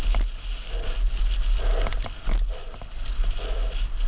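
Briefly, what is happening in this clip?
Wind buffeting the microphone of a helmet camera on a downhill mountain bike at speed, with tyres running over the dirt trail and frequent sharp knocks and rattles as the bike hits roots and bumps.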